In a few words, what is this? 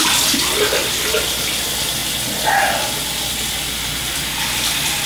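water tap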